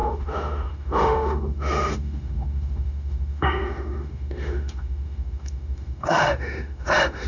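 A man breathing hard from exertion, short forceful exhales coming about once a second at first, a quieter stretch, then louder gasping breaths near the end: the strained breathing of a weight set pushed toward failure.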